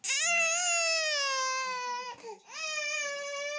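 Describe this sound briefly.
Toddler crying hard.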